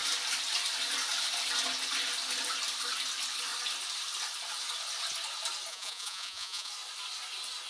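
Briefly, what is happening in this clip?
Low-level Royal Venton New Coronet toilet cistern being flushed: the handle is pulled and water rushes down the flush pipe and swirls through the pan, loud and steady.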